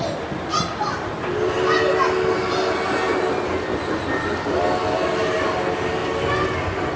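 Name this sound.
children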